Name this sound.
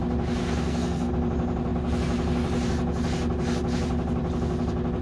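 chainsaw bar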